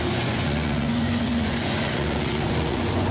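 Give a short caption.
Long Island Rail Road DE30AC diesel-electric locomotive pushing its train past, the diesel engine running loud and continuous.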